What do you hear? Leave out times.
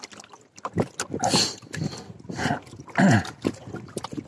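Choppy lake water slapping and sloshing in irregular splashes.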